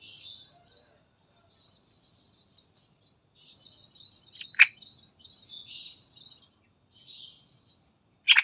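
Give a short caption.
Yellow-vented bulbul (trucukan) singing.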